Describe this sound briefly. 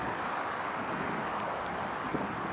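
Continuous noise of tyres and engines from cars and trucks passing on a multi-lane expressway.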